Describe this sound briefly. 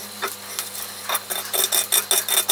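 An adjustable spanner clinking and scraping on a screw extractor as it is worked round to unscrew a broken bolt from an aluminium sump, sped up.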